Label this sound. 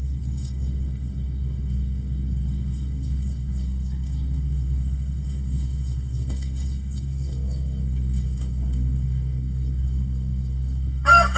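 rooster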